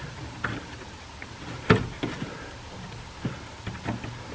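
Small clicks and taps from hands working a rubber washer hose off a broken, brittle plastic windshield washer nozzle, with one sharper click about two seconds in, over a faint steady hum.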